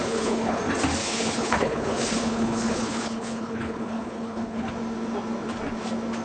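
A long-handled tool scraping and knocking against subway track ballast and rails in short strokes, most of them in the first half, with the sharpest knocks about a half and one and a half seconds in. A steady low hum runs underneath.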